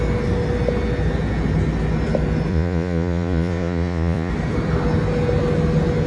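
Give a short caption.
Alstom C-series electric railcar humming steadily while standing with its doors closed: a constant mid-pitched tone over a lower tone and a low rumble, with a few faint ticks.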